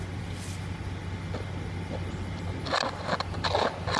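Handling noise from a phone being set down against a wire-mesh fence: a sharp knock about three seconds in, then a few small clicks, over a steady low hum.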